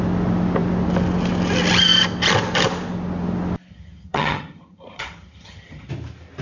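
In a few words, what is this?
drill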